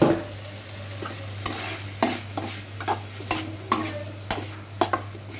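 Metal spatula scraping and knocking against a metal kadai as chicken pieces are stirred, in irregular strokes over a steady sizzle of frying in oil, the cooking liquid absorbed.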